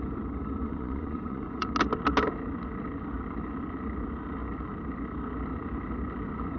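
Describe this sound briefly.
Steady rumbling noise of a mountain bike being ridden along a path.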